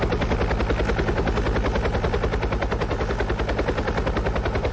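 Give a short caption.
Wind buffeting the action camera's microphone as the paraglider takes off.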